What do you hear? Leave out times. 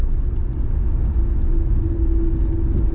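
Mercury Mountaineer SUV driving, heard from inside the cabin: a steady low rumble of engine and tyres, with light rattles and clicks. A faint whine comes and goes a few times.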